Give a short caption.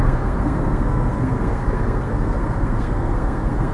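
Steady road and engine rumble inside a moving car on a highway, picked up by the dashcam microphone.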